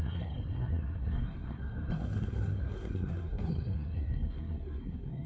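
Manchester Metrolink tram (Bombardier M5000) running slowly along a city street, heard from inside the passenger car: a steady low rumble of traction motors and wheels on rail that eases off a little toward the end.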